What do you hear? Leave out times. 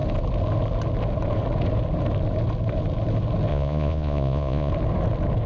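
Steady, loud rumble of riding noise: wind buffeting the camera microphone, mixed with rolling noise from the bike.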